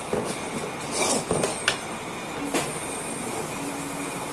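Chopped onions frying in hot oil in an aluminium kadai, with a metal spatula scraping and knocking against the pan as they are stirred.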